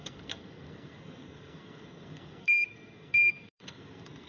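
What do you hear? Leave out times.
Black alarm padlock's beeper sounding while its key is worked in the lock.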